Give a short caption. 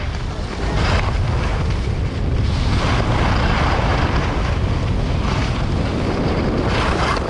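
Wind buffeting the microphone during a ski run, with skis hissing over the snow, the hiss swelling and fading several times.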